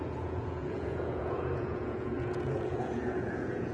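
Steady low rumble of background room noise in a large exhibit hall, with a faint steady hum.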